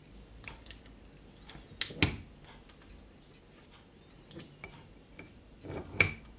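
Metal spring clips clicking onto the glass lid of a preserving jar with a rubber sealing ring, closing it. Light ticks and clinks throughout, with two sharper clicks, about one and a half seconds in and near the end.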